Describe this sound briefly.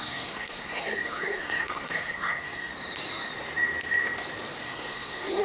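A night-time chorus of crickets and other singing insects, trilling steadily at several pitches. A few sharp clicks stand out above it.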